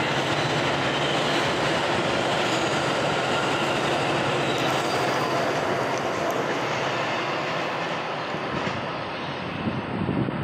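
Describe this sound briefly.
Metra commuter train's bilevel passenger cars rumbling past on the rails below, the noise fading steadily as the train moves away down the line.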